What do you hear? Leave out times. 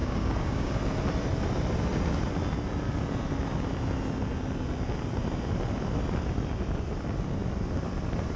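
Onboard sound of a motorcycle at track speed: heavy wind rush across the microphone over the engine, whose pitch rises and falls as the bike accelerates and slows through the corners.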